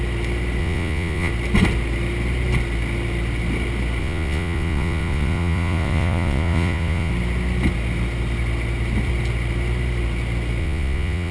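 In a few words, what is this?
tractor engine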